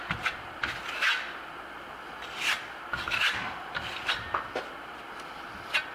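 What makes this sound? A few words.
plaster trowel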